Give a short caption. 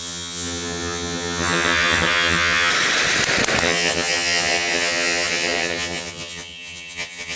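Small ground fountains (youth fireworks) burning.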